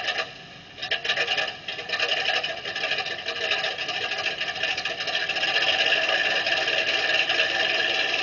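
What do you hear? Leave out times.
Zimo sound decoder in a Bachmann Davenport garden-scale locomotive playing its engine sound through the model's speaker.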